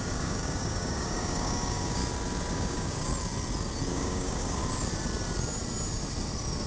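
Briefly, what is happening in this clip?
2011 BMW 135i's turbocharged 3.0-litre inline-six, with aftermarket software and cold-air intake, driven hard at track speed: the engine note climbs and drops again several times as it pulls through the gears and comes off the throttle, over heavy wind and tyre noise.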